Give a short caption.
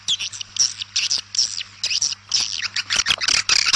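Swiftlets' outdoor flock-calling chatter: a dense, fast stream of high twittering calls, the kind of recording played to lure swiftlets to a nesting house.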